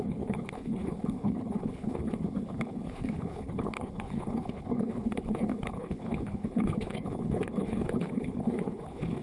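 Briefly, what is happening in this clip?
Mountain bike's knobby tyres rolling over a gravel dirt road: a steady rumble with a constant patter of small rattles and knocks.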